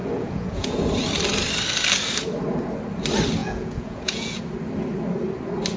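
Hand-tool work under a wooden picnic table: about five short bursts of scraping and clicking, the longest lasting about a second, over a steady low rumble.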